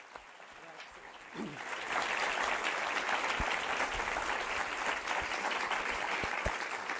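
An audience of many people applauding. After a nearly quiet start, the clapping sets in about one and a half seconds in and keeps going steadily.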